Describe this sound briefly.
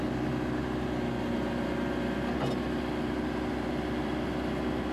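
Caterpillar 416D backhoe loader's diesel engine running steadily as the machine drives and manoeuvres.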